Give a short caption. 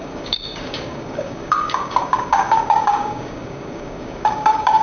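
Pet parrot calling in its cage.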